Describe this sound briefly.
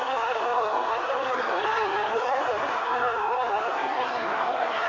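Football spectators shouting and cheering with many voices at once after a goal.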